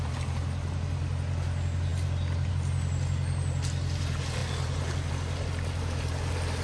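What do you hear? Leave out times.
Aston Martin DBX SUV wading slowly through a flooded ford: its engine runs low and steady while water rushes and splashes around the wheels.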